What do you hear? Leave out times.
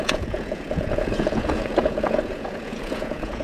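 Mountain bike descending a rough trail: continuous rolling noise of the tyres on dirt and stone, with rattling from the bike and a few heavier knocks over bumps.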